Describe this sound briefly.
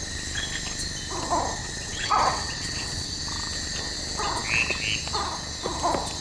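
Night-time rainforest chorus: steady high-pitched insect trilling.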